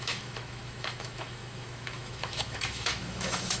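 A paper receipt being unfolded and handled: crisp paper rustles and crackles, sparse at first and denser in the last second and a half.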